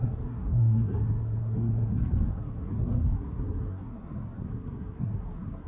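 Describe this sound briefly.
The 2022 Audi RS 3's turbocharged 2.5-litre inline five-cylinder and sport exhaust, droning as heard from inside the cabin.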